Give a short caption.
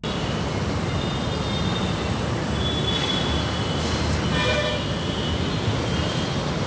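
Steady street traffic noise.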